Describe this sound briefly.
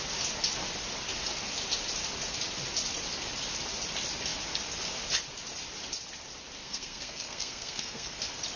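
Steady rain falling, with scattered sharper drops ticking through it.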